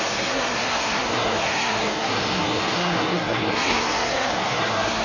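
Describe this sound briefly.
Monster truck's supercharged V8 revving and rising and falling in pitch as the truck jumps a dirt ramp and drives on. It sits under a dense, steady wash of arena noise, loud and harsh through a phone microphone.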